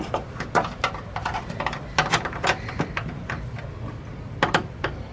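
Ratchet wrench clicking in short, irregular runs while cinching up the small 8 mm nuts behind a plastic VW Beetle taillight housing.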